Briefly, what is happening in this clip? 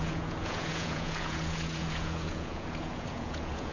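Eerie ambient horror score.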